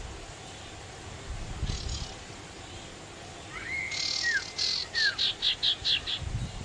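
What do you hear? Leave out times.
Caged sirtu songbirds chirping.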